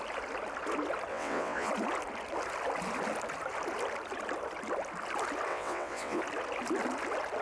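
A small, fast-flowing stream gurgling: a steady rush of water with many small splashes and bubbling sounds as it ripples over its bed.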